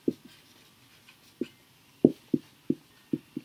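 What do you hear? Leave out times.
Dry-erase marker writing on a whiteboard.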